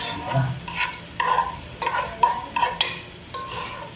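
Chopped garlic and onion frying in olive oil in a granite-coated pot, with a faint steady sizzle. A black plastic spatula stirs the pan in short scraping strokes, about two or three a second.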